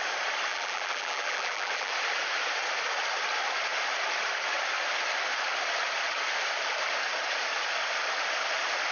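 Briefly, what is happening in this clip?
Steady rushing of flowing water, even and unbroken.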